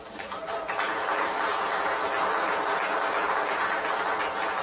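An audience applauding, the clapping building up over about the first second and then holding steady.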